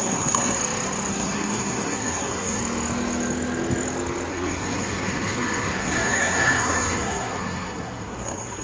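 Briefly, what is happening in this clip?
A small vehicle engine running while under way, its pitch rising and falling as it speeds up and eases off, over steady road noise, with an on-and-off high whine and a few light knocks.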